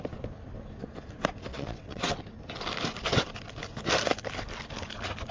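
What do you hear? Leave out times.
Plastic and paper packaging crinkling and rustling as it is handled, with scattered small clicks and knocks.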